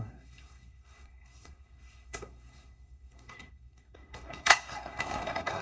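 Small clicks of a magnet weight being handled and set on a vellum drum-skin panel of an experimental violin. About four and a half seconds in, a sharp click, then a quick run of taps and clatter on the panel with a faint pitched tone from the weighted drum skin.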